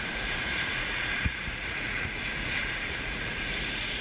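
Small waves breaking and washing up a shingle beach, a steady hiss of surf, with one brief low knock about one and a half seconds in.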